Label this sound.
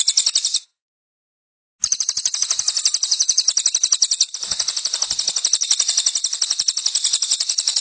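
songbird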